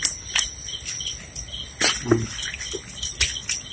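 A few sharp splashes and slaps as a snakehead fish thrashes in a shallow puddle on wet ground, over steady high chirping of night insects.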